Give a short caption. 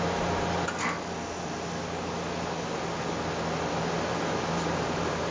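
Amana Cool Zone 18C3MD 18,000 BTU wall air conditioner running steadily, its fan blowing over a constant low hum. A few sharp clicks and knocks are scattered through it.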